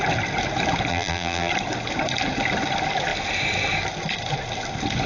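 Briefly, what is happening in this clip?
Scuba regulator breathing heard underwater: several long rushing bursts of exhaled bubbles, with short hisses between them, over scattered sharp clicks.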